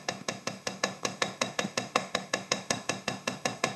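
Drumstick tapping steady, even single strokes on the harder black side of a Vater two-sided drum practice pad, about five taps a second.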